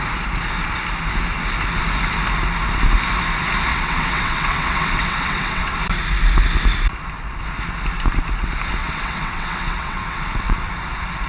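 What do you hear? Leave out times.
Wind rushing over the microphone and bicycle tyres rumbling on a gravel and dirt track, with scattered knocks and rattles over bumps.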